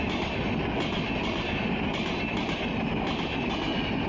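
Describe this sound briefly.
Indian Railways LHB passenger coaches passing at speed.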